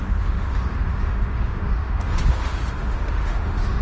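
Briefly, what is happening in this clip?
Open-air lakeside ambience: steady wind rumble on the microphone with faint bird chirps above it.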